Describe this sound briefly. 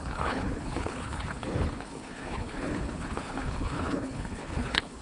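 Mountain bike riding fast down a dirt singletrack: tyres rolling over packed dirt and loose stones, with wind buffeting the microphone and the bike rattling over bumps.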